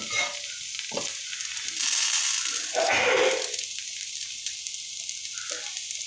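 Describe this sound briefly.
Masala dosa sizzling on a hot tawa, with scattered scrapes and taps of a steel spoon and spatula against the pan.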